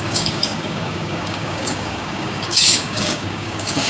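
Bangles on a wrist clinking faintly while hands work a rolled puri with its filling on a wooden board, with a few scattered light clicks and a brief louder rattle near the end.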